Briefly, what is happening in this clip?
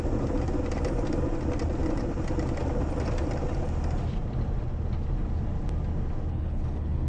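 Diesel engine of a Mack Granite plow truck droning steadily under load while plowing snow.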